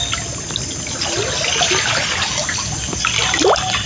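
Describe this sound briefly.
Water trickling and dribbling, with scattered small drips and splashes.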